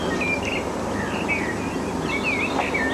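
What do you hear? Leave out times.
Small birds chirping in many short, quick calls over a steady background of low outdoor noise.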